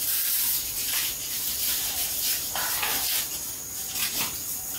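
A quiet room with a few faint, short rustles of paper slips and plastic bags being handled.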